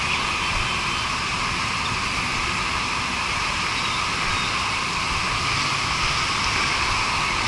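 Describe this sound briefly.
Steady outdoor background noise: an even hiss with no single source standing out.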